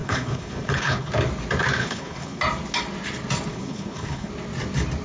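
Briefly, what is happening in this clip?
A handful of faint, scattered clicks and light knocks with cloth rustling: hand work inside a square hole cut in an OSB wooden wall.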